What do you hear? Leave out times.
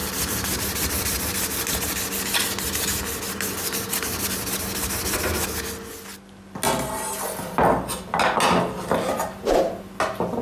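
Clear packing tape being pulled off its roll and wound around a throwing knife's wooden handle.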